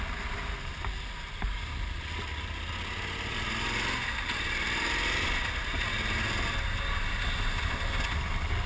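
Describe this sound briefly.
Yamaha XT1200Z Super Ténéré's parallel-twin engine running under way on a winding mountain road, largely masked by steady wind rumble on the microphone, swelling and easing as the bike speeds up and slows for the bends.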